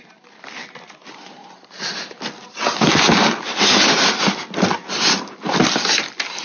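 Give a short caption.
Cardboard box and packaging being handled, rustling and crinkling in irregular bursts.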